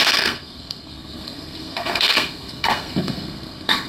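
Plastic pieces of a Play-Doh Ice Cream Sundae Cart toy set being handled: a short rattle at the start, then a few light clicks and knocks.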